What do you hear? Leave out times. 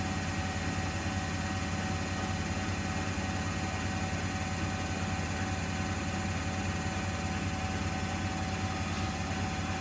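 Miele front-loading washing machine spinning its drum at a steady speed with an off-balance load: a constant low rumble with a steady motor whine on top, holding even throughout.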